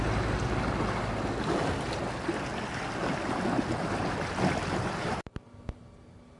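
Floodwater rushing and churning past, an even wash of water noise with wind buffeting the microphone. It cuts off abruptly about five seconds in, leaving only a faint steady hum.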